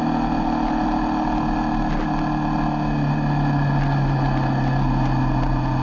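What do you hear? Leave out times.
Motorcycle engine running at road speed, heard from a camera mounted on the bike.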